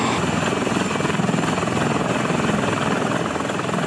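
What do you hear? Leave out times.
CH-53E Super Stallion heavy helicopter running on the ground, its three turboshaft engines giving a steady whine over the loud rush of the turning rotor. The tone of the noise shifts abruptly several times.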